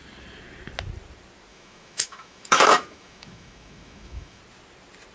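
A few sharp scissor clicks as a small piece of craft foam is trimmed. About three seconds in there is a short, louder clatter as the scissors are set down on the work table.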